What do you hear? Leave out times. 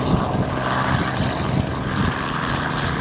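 Robinson R44 light helicopter flying overhead: the steady drone of its two-bladed rotor and piston engine.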